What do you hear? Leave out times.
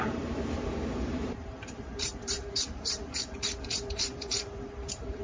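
CNC milling machine running, with a steady hum.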